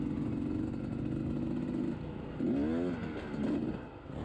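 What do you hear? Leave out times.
Dirt bike engine running under load, the throttle opened and closed over and over as the bike picks its way along the trail.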